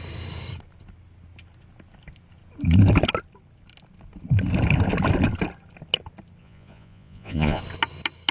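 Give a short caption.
A diver's scuba regulator underwater.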